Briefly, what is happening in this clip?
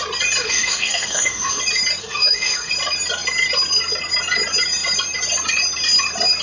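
Truck-mounted borewell drilling rig running steadily while drilling, with a continuous metallic rattling from the drill string and muddy water and cuttings splashing out around the bore.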